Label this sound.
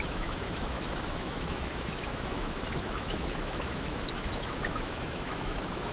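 rain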